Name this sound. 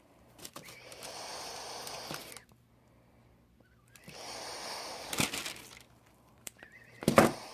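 breathing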